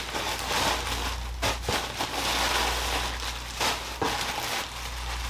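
Packaging being torn open and rummaged through by hand: continuous crinkling and crackling with a few sharp snaps, over a steady low hum.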